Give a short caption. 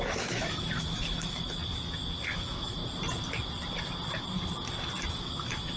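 Raccoons feeding at a plastic tub, heard through a trail camera's built-in microphone.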